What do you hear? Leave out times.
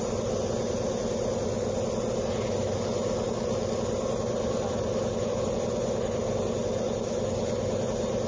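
Steady hum of an idling engine, with a few faint clicks.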